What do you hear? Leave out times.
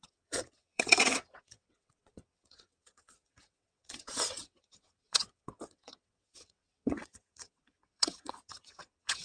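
Eating beef bone marrow: a small fork scraping marrow out of cut bones, with chewing and crunching. The sounds come in irregular spurts with pauses between them, and several are louder.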